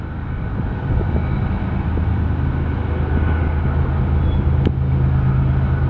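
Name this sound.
diesel locomotive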